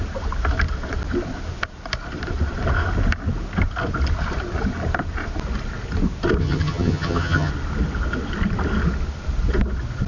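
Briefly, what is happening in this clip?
Wind buffeting the microphone aboard a small fishing boat at sea: a continuous low rumble, with a steady faint hum underneath and irregular small knocks.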